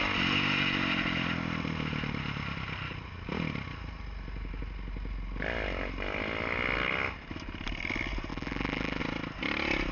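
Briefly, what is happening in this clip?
Supermoto motorcycle engine heard from the rider's helmet, its revs rising and falling repeatedly as it is ridden and shifted, over a steady low rumble.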